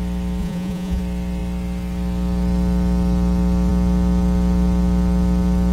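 Steady electrical mains hum and buzz coming through the PA from a faulty electric guitar rig and sound system. It grows louder about two and a half seconds in and fades near the end.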